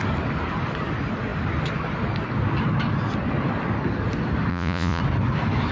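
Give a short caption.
Steady road traffic noise from a nearby street, with a few light clicks.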